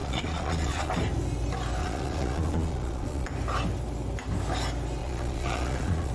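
A metal spoon stirs and scrapes thick coconut sugar cake mixture around a metal pot on the stove, with a scrape about once a second. The mixture has cooked down almost dry and is nearly ready to spoon out.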